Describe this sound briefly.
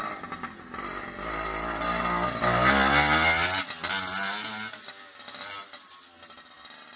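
Cushman M53 replica motor scooter riding close past.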